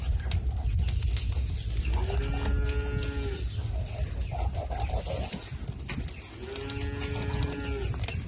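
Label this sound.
cow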